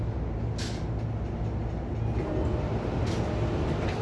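An E233-1000 series electric commuter train hums steadily and low, with a short hiss about a second in and another after about three seconds.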